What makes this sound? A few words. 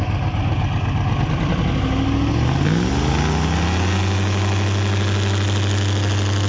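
airboat engine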